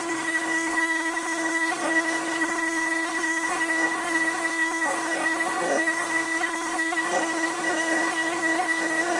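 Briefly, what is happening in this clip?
Laser cutter's fume filter unit running, a loud, steady blower noise with several constant whining tones.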